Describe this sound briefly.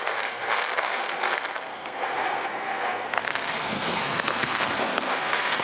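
Category 5 hurricane wind with driving rain, rising and falling in gusts, with wind buffeting and crackling on the microphone.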